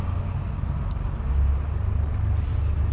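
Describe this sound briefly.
A steady low rumble of a running motor.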